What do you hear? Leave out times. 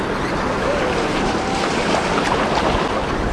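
Choppy surf waves washing and breaking, with wind buffeting the microphone.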